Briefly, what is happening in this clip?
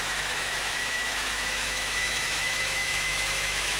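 Diesel train engines idling, a steady drone under an even hiss.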